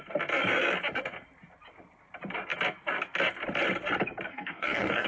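Garden trampoline in use: springs squeaking and the mat thudding in an uneven run as a child bounces and tumbles on it, with a brief lull about one and a half seconds in.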